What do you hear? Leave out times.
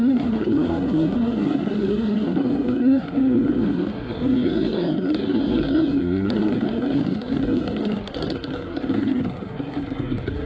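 Dirt bike engine running close by, its pitch rising and falling again and again as the throttle is opened and closed.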